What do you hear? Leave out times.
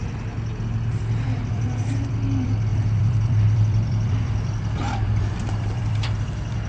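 Home-built dump truck running with its hydraulic hoist holding a loaded bed part-way up.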